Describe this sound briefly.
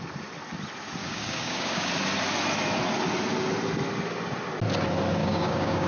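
Road traffic noise.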